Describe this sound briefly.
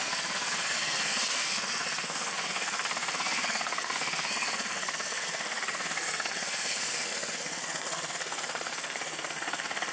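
UH-60JA Black Hawk helicopter running on the ground with its rotors turning: a rapid, even chop of the main rotor blades over the twin turbine engines and a steady high whine.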